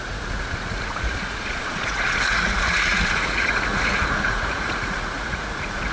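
Wind rumbling on the microphone over water sloshing in shallow surf around wading legs, with a louder splash about two seconds in.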